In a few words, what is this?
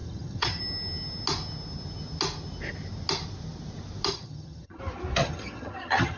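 ticking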